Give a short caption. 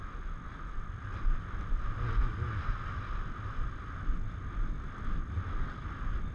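Arabian stallion galloping over grass, heard from the saddle: a regular rhythm of hoofbeats mixed with wind buffeting the microphone.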